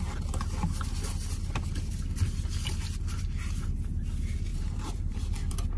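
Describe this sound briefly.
Close-up handling of fast-food paper packaging, crinkling and scraping in irregular crackles, with eating sounds. A steady low hum lies underneath.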